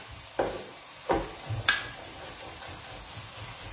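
A few light knocks and clicks of kitchen things handled on the counter: three soft ones in the first two seconds and a sharper knock near the end, as a lemon is juiced into a bowl.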